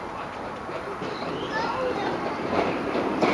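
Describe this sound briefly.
Steady outdoor background rumble with faint distant voices.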